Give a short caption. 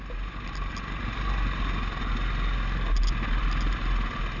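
Off-road motorcycle engines on a forest trail.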